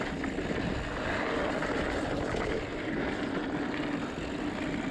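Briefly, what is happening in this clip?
Mountain bike being ridden down a dirt singletrack trail. The tyres and bike make a continuous rolling rattle, with occasional sharp knocks over bumps.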